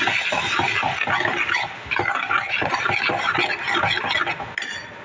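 Metal spoon stirring and scraping tomato purée frying in a stainless steel pan, in quick irregular strokes; the stirring stops about five seconds in.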